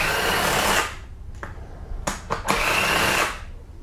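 Handheld cordless power tool spinning out the pre-loosened cylinder head bolts of a Hyundai/Kia 2.4 GDI engine. It makes two runs of about a second each with a steady high whine, and small clicks between them as the tool is moved to the next bolt.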